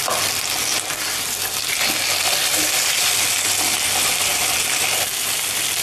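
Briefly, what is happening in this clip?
Veal ossobuco sizzling steadily as it browns in butter in a frying pan.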